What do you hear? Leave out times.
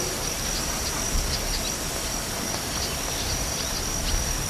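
Insects droning steadily at a high pitch.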